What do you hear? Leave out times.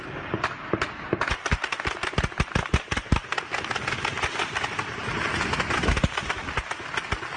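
Heavy, near-continuous automatic gunfire.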